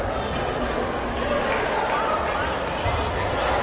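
Indistinct chatter of spectators echoing in a sports hall, with a few soft thuds.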